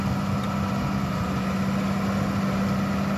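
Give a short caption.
Tractor engine and KRONE BigPack 1290 HDP XC high-density large square baler running while baling straw windrows.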